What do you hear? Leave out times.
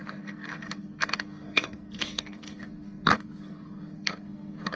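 Light metallic clinks and taps, scattered irregularly, as small steel parts and hand tools are handled and knocked together, over a steady low hum.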